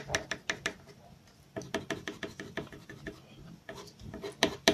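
Colored pencil scratching on paper in a rapid series of short flicked strokes, laying down fur texture, with a brief pause about a second in.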